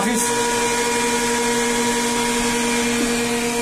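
Steady electrical hum from an industrial control panel that houses a variable frequency drive: several even tones held over a faint, even noise, unchanging in level.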